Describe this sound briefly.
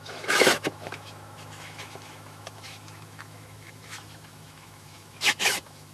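Cardboard and paper rustling and scraping as they are stuffed by hand into the firebox of a small marine wood stove.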